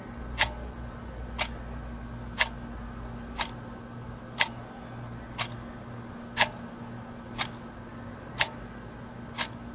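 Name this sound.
clock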